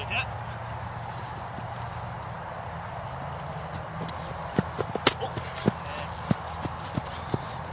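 A steady low rumble, and from about halfway a string of about ten irregular sharp taps and clicks, some louder than others.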